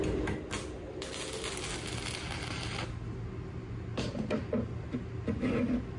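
Knife-making workshop sounds: tools and metal clicking and knocking, with a harsh hiss of about two seconds a second or so in, then more clicks and short clattering noises.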